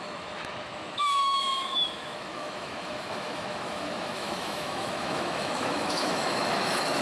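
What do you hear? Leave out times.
EP1 electric locomotive heard from the cab.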